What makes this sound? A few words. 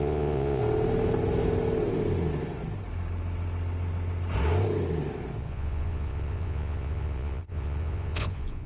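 diesel engine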